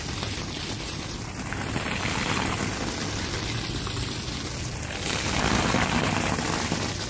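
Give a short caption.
A stream of water pouring onto a thick shag rug and splashing, with swells in loudness as the stream moves across the pile.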